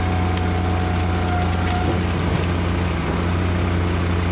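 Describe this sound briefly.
Engines of a Blockbuster firewood processor and a County Line log splitter running steadily.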